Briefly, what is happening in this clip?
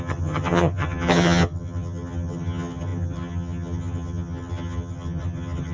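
Bass boat running at speed across open lake water.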